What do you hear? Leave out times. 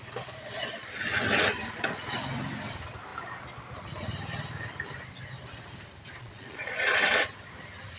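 Corn kernels being raked across a concrete drying floor.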